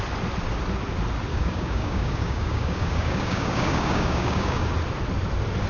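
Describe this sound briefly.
Heavy ocean surf breaking on a beach.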